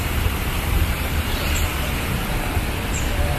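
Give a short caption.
Steady outdoor background noise: a low rumble under an even hiss.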